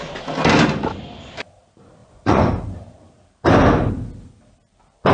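Renault Estafette van's metal rear tailgate being slammed shut four times, a heavy bang each time that dies away quickly, the last two loudest. The latch catches and locks the tailgate shut.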